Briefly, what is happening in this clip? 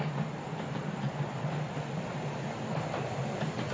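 Miniature railway train running on its track, a low rumble with irregular clicks of wheels over the rail joints, getting gradually louder as it approaches.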